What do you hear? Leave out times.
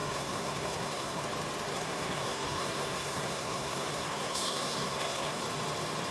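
Serra Alpina KE 90 band sawmill, driven by an 18.5 kW electric motor, cutting through a log with a steady sawing noise.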